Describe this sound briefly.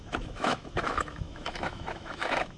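Hands handling fishing tackle on a paddle board while changing lures: a run of irregular sharp clicks and light scrapes.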